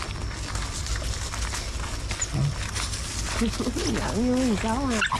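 Several young dogs playing and scuffling around a person's feet on a dirt path, with a short high yelp about four and a half seconds in that is the loudest sound.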